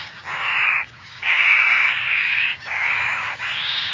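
Brown pelican nestlings giving a series of hoarse, hissing calls, each half a second to over a second long, with short breaks between them.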